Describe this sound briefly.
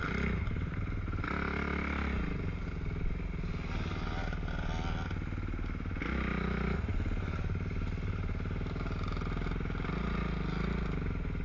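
Dirt bike engine revving up and down as it is ridden round a motocross track, heard from the rider's helmet, with several strong rises in revs.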